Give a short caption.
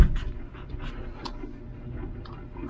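Small cardboard boxes being handled on a workbench: short rustles and scrapes of cardboard.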